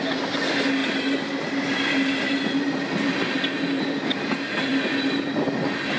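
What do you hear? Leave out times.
Freight train of open-top coal hopper cars rolling past close by: steel wheels clacking on the rails.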